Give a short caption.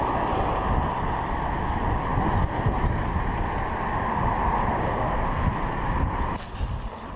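Steady rush of wind on a GoPro action camera's microphone as a bicycle rides along a road, mixed with the noise of passing motor traffic.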